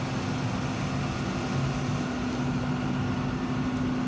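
Construction machinery's diesel engine running steadily: a constant low hum with a steady drone.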